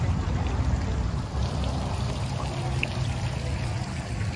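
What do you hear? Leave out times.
Water splashing and trickling from a tiered garden fountain, a steady rushing noise.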